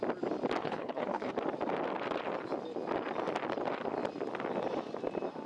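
Wind buffeting the microphone: a loud, rough rushing peppered with short crackles throughout.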